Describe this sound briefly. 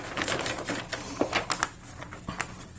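Packaging rustling and crinkling as a cosmetic product is handled.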